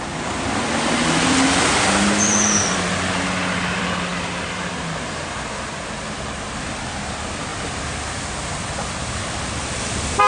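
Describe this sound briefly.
Road traffic on a flooded street over a steady rush of noise.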